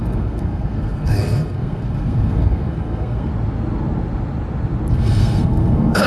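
Steady low rumble of a car's cabin while driving, with a short cough-like sound from the passenger a little before the end.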